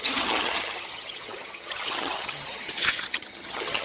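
Water splashing and lapping in repeated swells, one every second or so, with a few sharp clicks about two and a half seconds in.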